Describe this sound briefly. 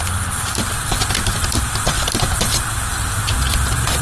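Computer keyboard being typed on: irregular key clicks, over a steady low rumble.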